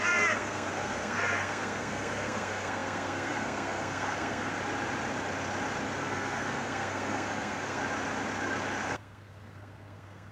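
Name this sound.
bird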